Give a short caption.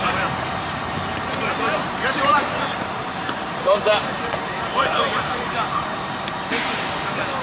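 Several people's voices calling out and talking at a distance, over steady outdoor background noise.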